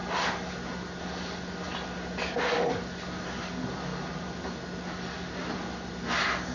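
A man breathing out through his nose in three short puffs a few seconds apart, the middle one loudest, over a steady low hum.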